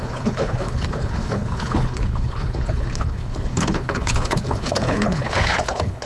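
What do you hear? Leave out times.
Steady low rumble of wind and water around a small skiff.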